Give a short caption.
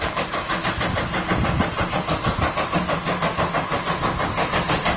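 Steam train approaching.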